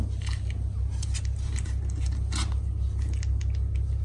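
Small clicks and rustles of a three-and-a-half-week-old Cavapoo puppy squirming in a hand on fleece bedding, over a steady low hum.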